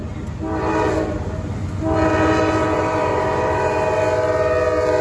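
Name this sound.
train horn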